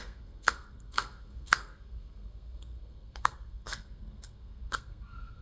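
A series of short, sharp clicks or taps over quiet room noise: four evenly spaced at about two a second, then a handful more at uneven intervals.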